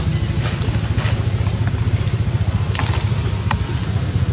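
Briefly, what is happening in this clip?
A steady low engine-like rumble with a fast flutter, with several short sharp high clicks or squeaks at irregular intervals.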